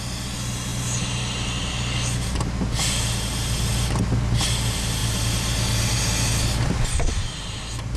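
Air hissing from the vacuum brake booster of a 2008 Jeep Wrangler JK as the brake pedal is held part way down, over the steady idle of its 3.8-litre V6. The booster is leaking vacuum through a failed rubber seal inside it. The hiss starts about one and a half seconds in, breaks off briefly twice, and eases after a short thump near the end.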